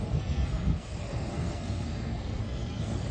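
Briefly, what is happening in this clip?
Autorack freight cars rolling past: the steady rumble and clatter of steel wheels on the rails.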